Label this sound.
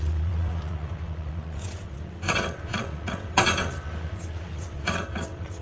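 battery terminal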